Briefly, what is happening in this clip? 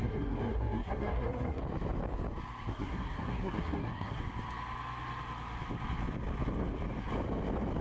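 Hino water tanker truck's diesel engine running as it drives slowly past, spraying water onto crushed rock.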